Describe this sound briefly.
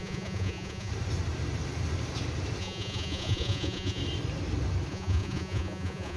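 Steady low rumble of road traffic.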